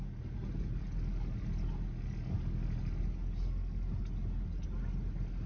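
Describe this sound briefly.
Car driving slowly on a rough dirt road, heard from inside the cabin: a steady, loud low rumble of engine and tyres, with scattered sharp ticks and knocks.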